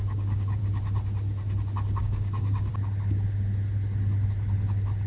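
Colored pencil shading on paper: rapid, light back-and-forth scratching strokes, several a second, faint over a steady low hum.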